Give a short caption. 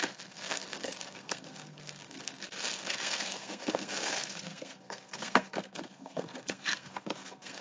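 Plastic mailing bag crinkling and rustling as a parcel is unwrapped by hand, full of irregular sharp crackles, with a cardboard box inside being pulled out and its flaps opened.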